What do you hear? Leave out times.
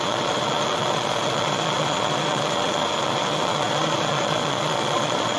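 Beko front-loading washing machine spinning its drum at speed: a steady drone with a high-pitched motor whine.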